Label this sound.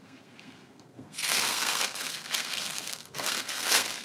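parchment paper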